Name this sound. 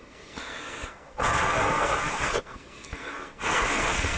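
breath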